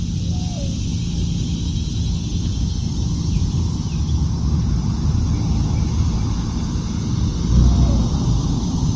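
Rural outdoor ambience: a steady high insect drone with a low wind rumble on the microphone, swelling briefly near the end, and a couple of short faint bird chirps.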